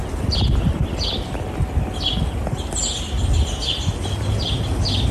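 Small birds chirping outdoors in a winter storm: short, high calls repeated about twice a second, over a low, uneven rumble.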